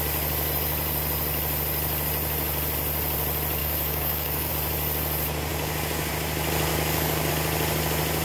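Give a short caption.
Horizontal band sawmill running steadily, its blade cutting lengthwise through a thick suar log: a steady motor hum under the hiss of the blade in the wood.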